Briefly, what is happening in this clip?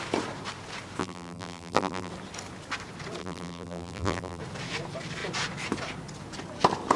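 Outdoor tennis court sound.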